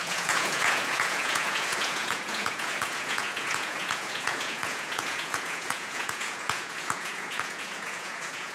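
Audience applauding, with one person's sharp claps close to the microphone standing out at about three a second. The applause starts suddenly and slowly dies away toward the end.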